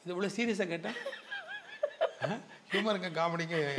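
A woman and a man laughing together in conversation, mixed with some speech; the woman laughs, the man chuckles.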